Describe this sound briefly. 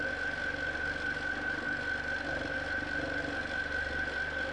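Q'nique 19 longarm quilting machine running steadily as it stitches free-motion swirls, with a steady high whine from its motor.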